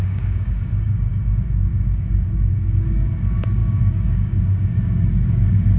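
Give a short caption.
BNSF coal train's diesel locomotives rumbling as they approach and pass.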